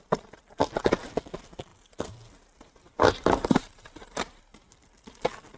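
A shrink-wrapped cardboard box of baseball cards torn open by hand and its foil card packs pulled out: scattered crinkling and rustling, loudest a little under three and a half seconds in.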